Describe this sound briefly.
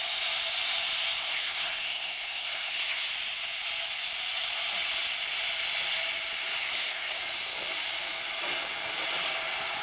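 Steady hiss of steam blowing from the open cylinder drain cocks of GWR 2-8-0 steam locomotive No. 3822 as it moves slowly.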